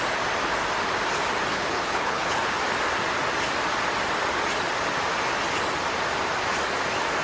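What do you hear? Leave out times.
Steady rushing of river water, an even, unchanging wash of noise.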